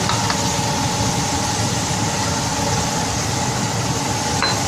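Schezwan chilli-garlic sauce frying in a non-stick pan, a steady sizzle over a low hum, with a light click about a third of a second in and another near the end.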